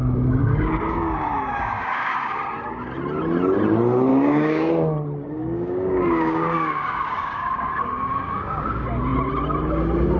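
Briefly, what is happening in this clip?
Car engines revving hard, rising and falling over and over, with tyres squealing as the cars spin donuts and burnouts.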